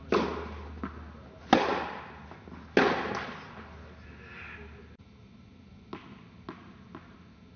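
Tennis ball struck by rackets in a rally, three sharp hits about a second and a half apart, each ringing with a long echo in an indoor tennis hall, with lighter ball knocks between them and a few more light knocks later.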